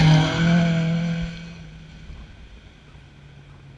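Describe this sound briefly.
Rally car passing at speed on a gravel forest stage.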